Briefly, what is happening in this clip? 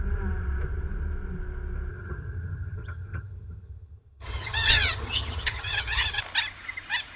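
A small four-wheel drive driving over rough bush ground.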